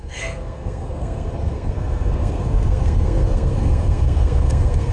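Low rumble of a car's engine and tyres heard from inside the cabin, growing louder as the car drives off, with a brief hiss about half a second in.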